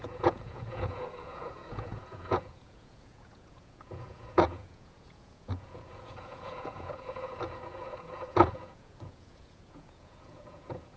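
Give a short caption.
A wet nylon gill net being hauled by hand into a small wooden boat, the net rustling as it comes over the side. About six sharp knocks against the wooden hull are spread through.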